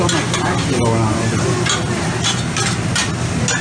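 Food sizzling on a Mongolian barbecue flat-top griddle while metal spatulas scrape and clack on the hot steel, with sharp clicks about twice a second.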